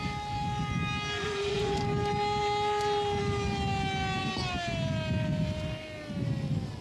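Parkzone Icon A5 RC plane's electric motor and propeller whining steadily in flight overhead. The pitch holds for about four seconds, then falls away over the last two seconds.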